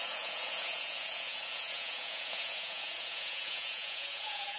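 Wet ground-spice paste sizzling in hot oil in a kadai: a loud, steady hiss.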